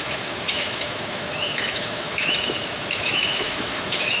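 Steady high-pitched insect chorus of forest cicadas or crickets. From about one and a half seconds in, a bird gives four short level call notes, about one every second.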